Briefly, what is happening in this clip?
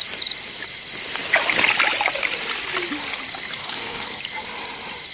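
Shallow water sloshing and wet grass rustling as a hand gropes in the mud and pulls out a PVC-pipe eel trap.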